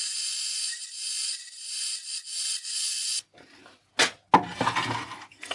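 Drill press running as it drills a 5 mm hole in a mild-steel plate: a steady whine with many high tones for about three and a half seconds, then it stops. A couple of sharp knocks and rattling follow near the end.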